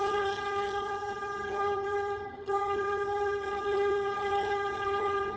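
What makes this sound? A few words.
tram horn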